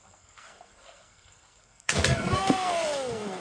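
A sudden loud noise about one and a half seconds in, carrying a person's long yell that falls in pitch over about a second and a half and fades away.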